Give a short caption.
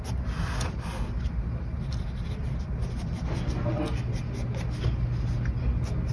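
A pencil scratching and sliding on sketchbook paper in many short, irregular strokes, over a steady low hum.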